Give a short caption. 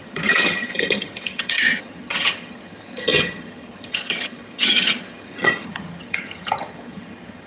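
Pot of noodles at a rolling boil.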